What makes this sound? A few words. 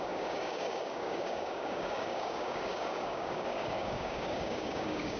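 steam train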